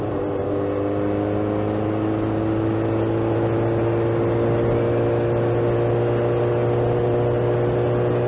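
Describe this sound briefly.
Honda CBR600 F2's inline-four engine pulling steadily under way.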